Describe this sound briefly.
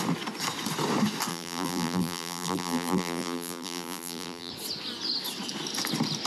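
Irregular knocks, clunks and rustling as gear and rope are packed into leather pack boxes, mixed with shod mules shifting their hooves on asphalt.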